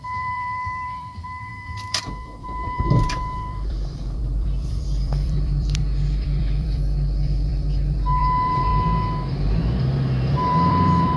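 Dodge Nitro's engine starting about two and a half seconds in, with a surge as it catches, then idling steadily. A warning chime sounds in repeated tones before the start and twice more near the end.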